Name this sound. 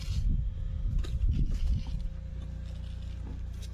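brush rustling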